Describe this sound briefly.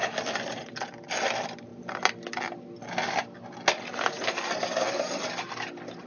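Hard 3D-printed PLA wheels of a Razor kick scooter rolling over asphalt: a rough, rattling rumble that grows louder and quieter as the rider circles. A few sharp knocks.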